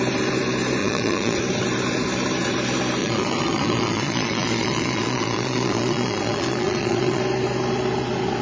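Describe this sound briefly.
Diesel engine of a backhoe loader running hard under load as its bucket pushes a heavily laden trailer stuck in mud.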